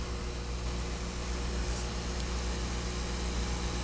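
Steady electrical mains hum with a faint hiss from the grow tent's fluorescent tube lights, with a small click at the very start.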